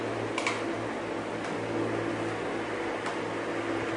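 A steady mechanical hum, a low drone with a higher tone over it, that cuts off suddenly near the end. A couple of faint clicks of a spoon stirring in a bowl sound over it.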